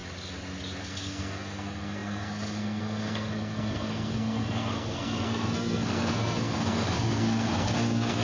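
Speedboat engine running at high speed on a river, its steady note growing louder as the boat comes closer, with rushing spray near the end. This is the boat before repair, when it porpoises ('jumps') because of a hooked hull bottom.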